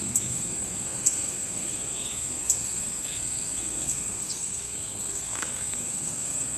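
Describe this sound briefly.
A chorus of insects.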